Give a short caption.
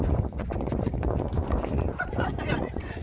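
A doubles tennis rally: repeated sharp racket-on-ball strikes and players' footsteps scuffing on a sand-dressed artificial-grass court, with a low rumble of wind on the microphone and a few short calls from the players.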